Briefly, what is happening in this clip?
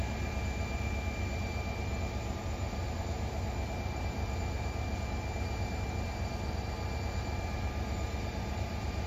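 EMD GT36HCW diesel-electric locomotive (class 060DS) standing with its two-stroke diesel engine running.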